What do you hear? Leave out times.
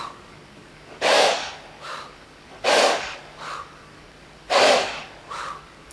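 A person and a Morgan stallion blowing back and forth at each other through the nose and mouth.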